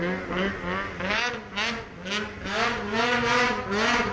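Snowmobile engine revved up and down over and over, about two to three rises in pitch a second, as the throttle is worked through deep snow.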